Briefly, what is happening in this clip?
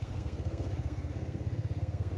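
Motorcycle engine running as the bike rides along, its exhaust pulsing rapidly and evenly.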